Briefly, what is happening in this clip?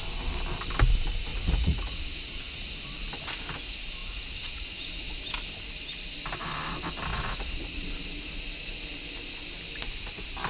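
Dense chorus of cicadas in the surrounding forest, a steady high-pitched hiss with no breaks, with a few faint clicks and knocks here and there.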